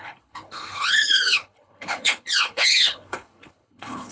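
Several high-pitched squeaks: one arching squeal about a second in, then a quick run of short falling chirps between two and three seconds in.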